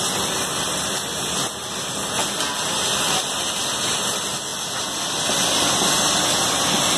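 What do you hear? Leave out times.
Robotic MIG welding line for four-wheeler chassis at work: steady, loud machine noise with a dense hiss and a few faint clicks.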